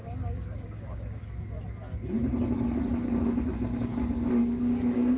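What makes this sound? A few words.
sports car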